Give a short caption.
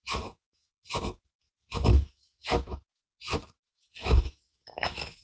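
Wooden pestle crushing dry ground food in a wooden mortar.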